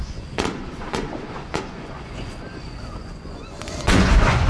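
Firework shells going off: three sharp cracks in the first two seconds, then a heavy boom about four seconds in that rumbles on as it echoes away.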